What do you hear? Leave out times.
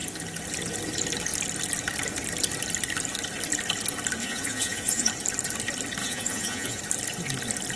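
Water trickling and dripping steadily in a home aquarium, with many small splashy clicks.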